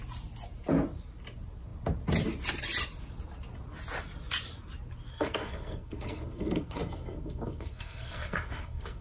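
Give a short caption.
A handful of sharp clicks and knocks as parts of a mountain-bike rear shock are handled during reassembly.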